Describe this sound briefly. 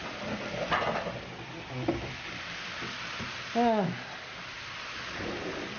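Chicken frying in a pan with a steady sizzle, broken by several sharp clicks and knocks of utensils and dishes.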